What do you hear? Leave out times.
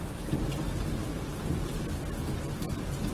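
Steady heavy rain with a continuous low rumble of thunder, a storm sound with no siren wail audible.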